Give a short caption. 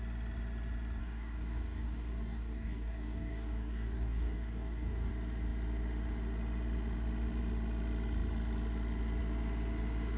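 Compact front-loader tractor's engine running steadily, growing gradually louder as the tractor drives closer.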